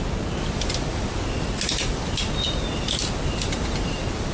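A scattered run of light, sharp clicks and taps, bunched between about two and four seconds in, from a pencil and small hand tools being handled against a plastic ABS pipe.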